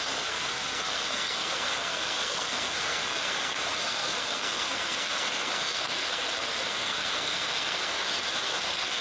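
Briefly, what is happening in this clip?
Small stream running with a steady babble of flowing water that holds at an even level throughout.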